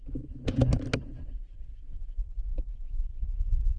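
A single sharp shot from a moderated FX Impact M3 .25-calibre PCP air rifle near the end. About a second in there is a short cluster of clicks, typical of the side lever being cycled to load the next pellet. Under it all runs a steady low rumble.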